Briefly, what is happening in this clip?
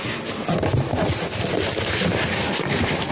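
Plastic packaging being handled close to the microphone.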